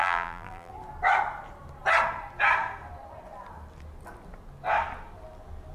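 Dogs barking: about five separate barks at uneven intervals.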